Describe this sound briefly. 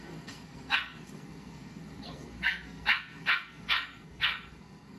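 Puppies barking and yipping while play-fighting, a Rottweiler puppy among Staffordshire puppies.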